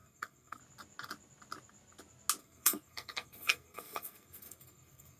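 Irregular light clicks and taps from a screwdriver working the screws of plastic switch and socket plates, with a few sharper clicks about two and a half to four seconds in.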